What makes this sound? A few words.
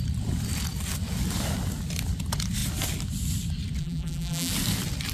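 footsteps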